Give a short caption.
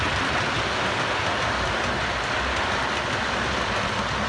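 OO gauge model train, a diesel locomotive hauling a rake of passenger coaches, running along the layout's track: a steady rolling rush of the wheels on the rails.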